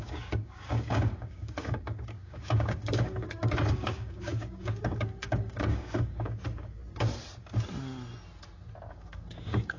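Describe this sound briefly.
Plastic water filter cartridge being pushed and twisted into its housing in a Samsung refrigerator: irregular plastic knocks, scrapes and clicks over a steady low hum.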